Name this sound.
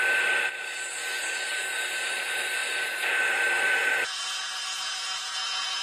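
belt grinder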